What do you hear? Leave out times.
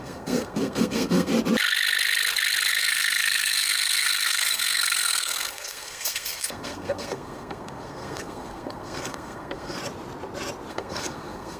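Flush-cut hand saw trimming wood edges flush on a sawhorse.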